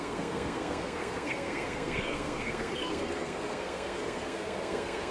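Steady rushing outdoor noise, even in level throughout, with a few faint bird chirps in the first half and one more near the end.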